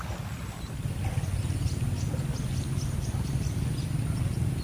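Outdoor ambience: a low steady rumble that grows slightly louder about a second in, with faint short high chirps scattered through it.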